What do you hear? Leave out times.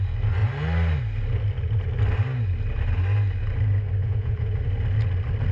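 Kawasaki 650SX stand-up jet ski's two-stroke twin engine running hard at speed.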